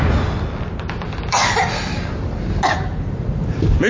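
A person coughing: one short cough with a small follow-up about one and a half seconds in, then another cough near three seconds, winded after being knocked down onto the ring mat.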